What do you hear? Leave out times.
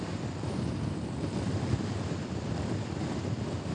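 Steady rush of wind on the microphone of a Honda Forza scooter riding at speed, with the scooter's engine running underneath.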